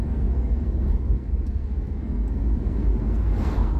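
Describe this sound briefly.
Car interior road noise while driving: a steady low rumble of the engine and tyres on the asphalt, with a faint engine hum.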